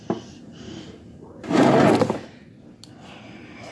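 A single short thump with a rattle about two seconds in, and a faint click near the start: hands handling plastic toy wrestling figures in a toy ring.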